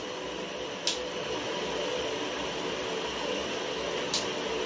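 Digitek DTR 550 LW tripod's plastic leg flip-locks clicking sharply as the telescoping legs are opened and extended, four clicks spread out, two near the start and two near the end. A steady fan hum lies under them.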